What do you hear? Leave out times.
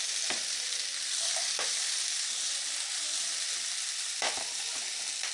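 Chunks of potato, carrot and onion sizzling in hot oil in a frying pan.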